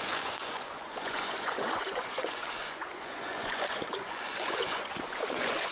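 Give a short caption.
River water rushing, with irregular splashes as a hooked fish is played on the line and brought in.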